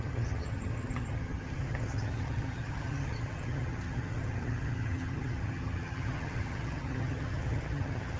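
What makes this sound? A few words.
vehicle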